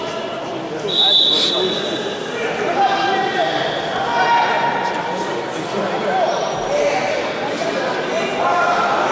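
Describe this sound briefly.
Men's voices shouting and calling in a large, echoing sports hall during ground grappling, with three short, high whistle blasts.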